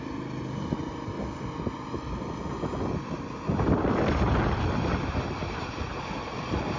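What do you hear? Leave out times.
Kubota T2380 lawn tractor's engine running steadily as it is driven slowly.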